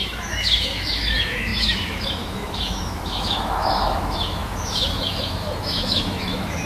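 Small birds chirping steadily, short high notes about three a second, over a low background rumble.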